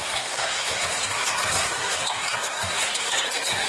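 Basketball being dribbled on a hardwood court, repeated low bounces over the arena crowd's steady noise, with short high sneaker squeaks.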